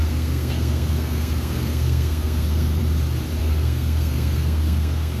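Motorboat engine running steadily with a low drone, over the hiss of water churning in its wake.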